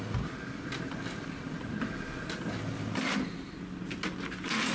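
HP DeskJet 2130 inkjet printer running with a faint steady hum as the printed test page comes out. In the second half there are two short, louder rustles of paper as the page is handled.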